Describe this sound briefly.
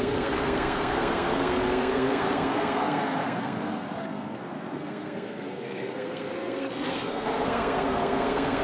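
A pack of V8 late-model stock cars racing past on a short oval. The engines rise in pitch as they accelerate and swell and fade in waves as the field goes by, with two abrupt jumps in level where the recording cuts.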